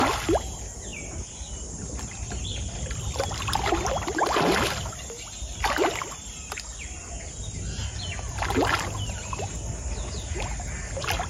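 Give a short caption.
Fish breaking the surface of a pond, a run of small irregular splashes and plops, some louder than others.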